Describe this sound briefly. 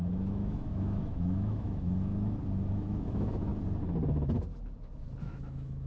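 Toyota Hilux engine under way, its revs repeatedly rising and dropping back.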